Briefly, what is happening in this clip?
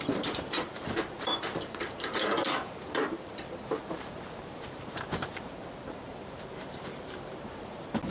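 Split firewood logs knocking against one another as they are set by hand onto a woodpile: single sharp wooden clacks.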